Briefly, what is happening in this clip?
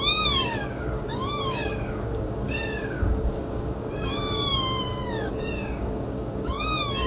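Newborn kitten mewing.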